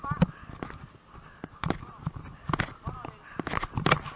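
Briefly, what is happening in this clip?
Rapid, irregular thumps and rustling of hurried movement through brush and over dirt, with the recording jostled and knocked throughout.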